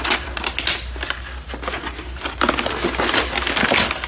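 Paper packaging in a cardboard box crinkling and rustling as hands dig through it and pull out a plush toy, with a few sharper crackles about a second in and near the end.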